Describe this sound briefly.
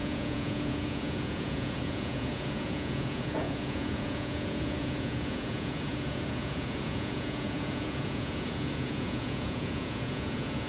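Automated steel shotblasting and priming line running while processing steel pipe.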